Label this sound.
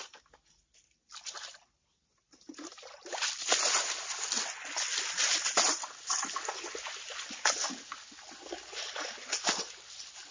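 splashing water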